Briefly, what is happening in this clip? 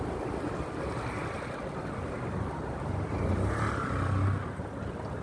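Wind rumbling on the microphone of a camera on a moving bicycle, over the low noise of a slow line of car traffic.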